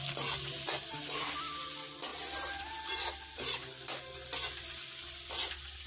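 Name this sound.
frying food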